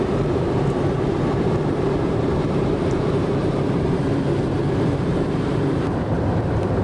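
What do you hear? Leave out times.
Steady road and engine noise inside the cabin of a car driving at speed, with a low, even hum under the rumble of the tyres.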